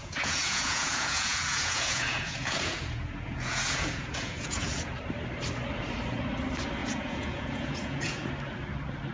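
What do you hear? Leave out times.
Packing noises from a cardboard box and plastic wrap being handled.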